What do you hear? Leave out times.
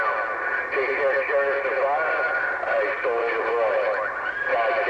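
A distant station's voice coming in over a Uniden HR2510 10-meter radio's speaker, talking without a break, narrow and telephone-like with band noise under it.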